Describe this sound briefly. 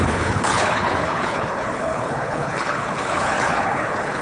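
Ice hockey play heard rinkside behind the glass: a steady rink hum and the scrape of skates on the ice, broken by sharp knocks of stick, puck or boards.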